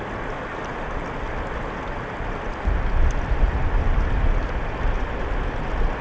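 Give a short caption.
Mountain stream flowing with a steady rush.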